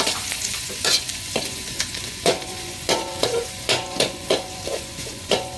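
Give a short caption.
Minced garlic sizzling in hot oil in a wok.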